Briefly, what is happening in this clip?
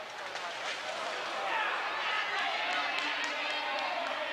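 Indistinct voices and crowd din echoing in a large arena, with a few sharp clicks.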